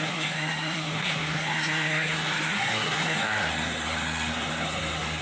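Diesel engine of a tracked rice combine harvester running steadily as the machine drives up close; its steady note changes near the end.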